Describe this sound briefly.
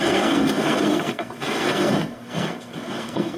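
Hands handling a chainsaw powerhead.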